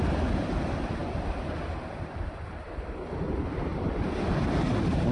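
Sea surf breaking and washing up a shingle beach, with wind buffeting the microphone. The wash fades about halfway through, then builds again toward the end.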